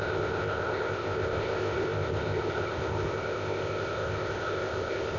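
Portable diesel air heater running at full output, its fan and burner making a steady, even noise.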